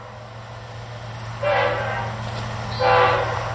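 Diesel freight locomotive's air horn: a note trailing off at the start, then two blasts about a second apart, over a steady low engine rumble.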